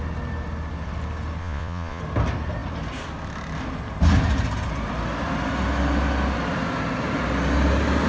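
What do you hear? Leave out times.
Natural-gas Peterbilt automated side-loader garbage truck: the engine runs steadily.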